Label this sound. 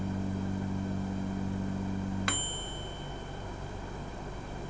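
microwave oven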